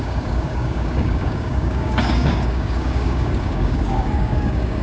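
The Balboa Island car ferry's engine running with a steady low rumble as the ferry comes in to its landing, with a brief sharper noise about two seconds in.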